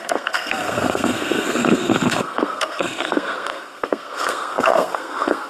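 Footsteps in sneakers on a rocky dirt trail: irregular scuffs and knocks of shoes on stone and grit as someone walks downhill.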